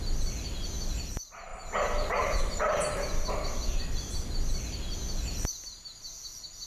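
Jungle ambience: a run of short animal calls, about two a second, over a steady high-pitched chirring, with a brief drop-out about a second in. The whole bed falls away to a faint hiss about five seconds in.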